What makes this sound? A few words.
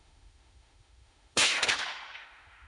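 rifle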